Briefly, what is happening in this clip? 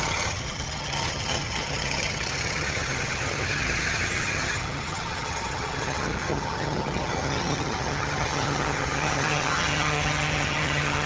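Vehicle horns from a passing protest convoy.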